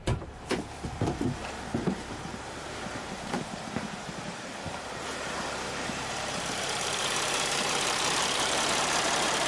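Mercedes Sprinter's 3.0-litre V6 diesel idling steadily and smoothly, no longer misfiring now that three faulty fuel injectors have been replaced. A few knocks and clicks in the first two seconds, and the engine grows louder over the last few seconds.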